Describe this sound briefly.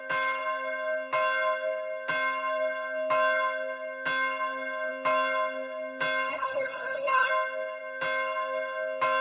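Smallest of three Rudolf Perner Passau church bells cast in 2009 (75.5 cm, 245 kg, tuned to c''), rung alone.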